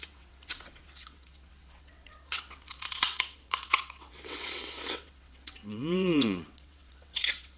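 Close-up eating sounds of a man chewing crab meat, with small sharp clicks and crunches from the crab shell and a wet slurp about halfway through. A hummed "mmm" rises and falls about two-thirds of the way in.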